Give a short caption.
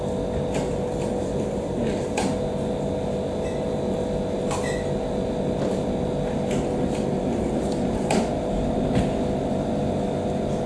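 Steady machine hum from a fan or similar appliance in a small room, holding two steady tones, with scattered faint clicks and taps.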